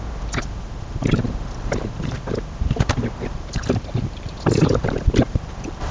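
Irregular light clicks and taps, a few every second, with a short cluster of them about four seconds in.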